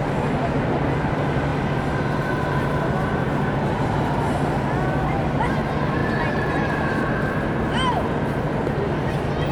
neoscenes: Grand Central Great Hall